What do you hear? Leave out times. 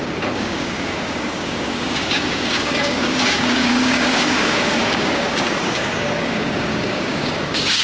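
Diesel semi-truck engine running steadily.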